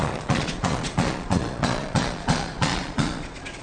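A kitchen knife slicing through a red onion held in the hand, a crisp cut with each stroke, about three a second, stopping a little before the end.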